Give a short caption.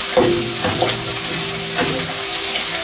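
Diced Bohemian dumplings sizzling as they fry in butter in a wok, stirred with a wooden spatula that scrapes and knocks against the pan.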